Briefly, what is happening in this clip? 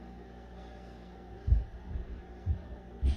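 Steady low hum.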